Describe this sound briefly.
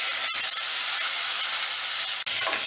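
Cubes of elephant foot yam sizzling as they fry in hot oil in a steel kadai.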